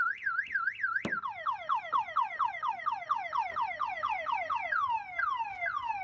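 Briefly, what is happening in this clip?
Aftermarket car alarm siren set off by the hood pin switch when the hood is opened. It starts with a few quick beeps.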